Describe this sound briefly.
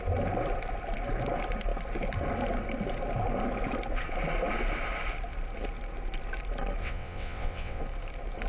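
Muffled water sloshing and gurgling around a GoPro camera held underwater while snorkeling, coming in irregular surges.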